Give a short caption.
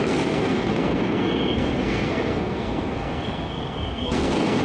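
Aerial fireworks display.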